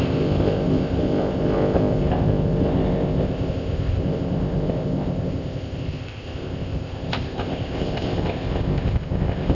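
Wind rumbling on an action camera's microphone as the snowboard it rides with runs downhill over groomed snow, a steady low rush. A single sharp click about seven seconds in.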